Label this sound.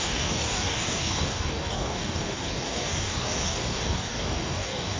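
creek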